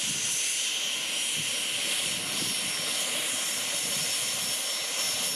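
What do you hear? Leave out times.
The twin Pratt & Whitney Canada PW615F turbofans of a Cessna 510 Citation Mustang run at taxi power with a steady high-pitched whine over a rushing roar.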